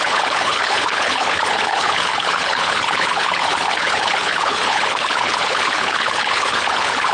Aik Beck, Penrith, UK - Aik Beck water fall